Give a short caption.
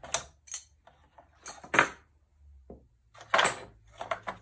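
Hard plastic and metal knitting-machine tools and parts clacking and knocking as they are lifted out of the machine's compartment and set down, in irregular separate knocks.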